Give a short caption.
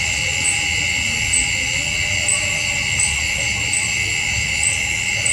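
Steady high drone of forest insects.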